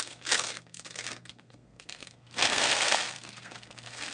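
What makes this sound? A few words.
card pack wrapper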